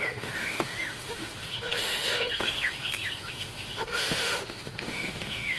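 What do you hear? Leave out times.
Forest ambience.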